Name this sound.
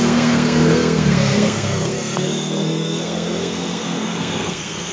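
vehicle engine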